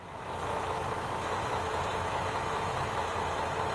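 A diesel railcar's engine running steadily, with a droning hum that grows louder about half a second in.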